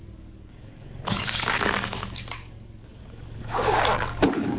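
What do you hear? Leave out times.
Car tyre rolling over and crushing things on concrete.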